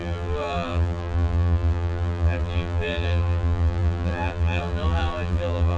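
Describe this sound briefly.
Steady low drone of a truck's engine inside the cab, under a man talking.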